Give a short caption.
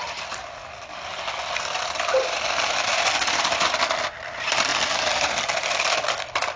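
Small toy RC car driving over rough concrete.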